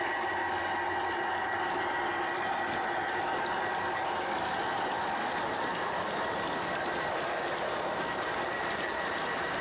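G-scale model train running along its track, heard from a camera riding on the train: a steady mechanical rattle of wheels and running gear with a steady high whine.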